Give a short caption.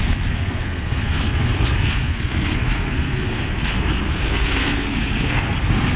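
BNSF intermodal freight train's double-stack container well cars passing close by: a steady rumble of steel wheels on the rails, with scattered short high clicks and rattles.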